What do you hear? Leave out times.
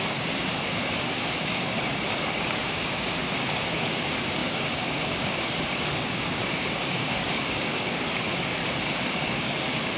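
Small waterfall pouring over rocks into a pool.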